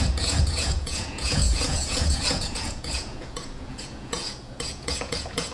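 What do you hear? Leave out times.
Wire whisk stirring barbecue sauce and grape jelly in a glass mixing bowl.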